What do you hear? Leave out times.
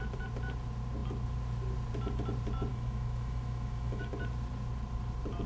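Motorola Razr V3 keypad tones: faint short beeps in quick runs of two to four, one per key press, as letters are typed by multi-tap entry.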